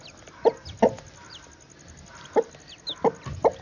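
Broody hen clucking in short, low calls, about six in the four seconds, while her newly hatched chicks peep in thin, high, falling notes.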